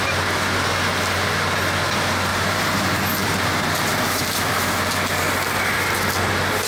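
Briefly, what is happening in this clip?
Steady mechanical drone of a solid-fuel steam boiler house at work.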